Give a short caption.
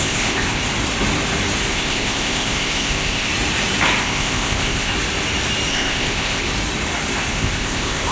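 Woodmaster WM-B2500 CNC curve-cutting saw running, its narrow blade cutting through a stack of glued pine boards: a steady hiss with a faint steady hum, and a few brief clicks.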